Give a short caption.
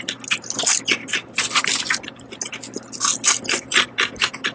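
Lay's potato chips being bitten and crunched in the mouth, with the dry rustle of chips picked from a pile, coming in repeated bursts of sharp crackles.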